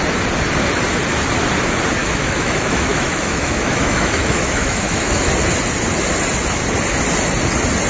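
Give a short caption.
Steady rushing of churning river water, mixed with wind noise on the microphone.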